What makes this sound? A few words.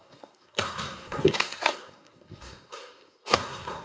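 handling noise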